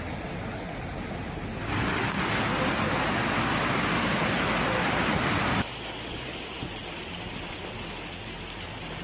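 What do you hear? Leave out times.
Steady rushing noise of heavy rain and floodwater.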